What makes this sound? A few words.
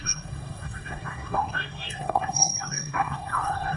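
siren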